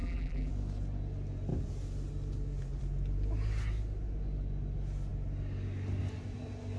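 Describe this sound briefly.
Nissan GT-R R35's twin-turbo V6 idling steadily, a deep, even engine note.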